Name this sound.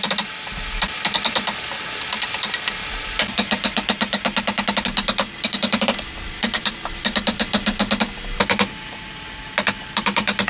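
chisel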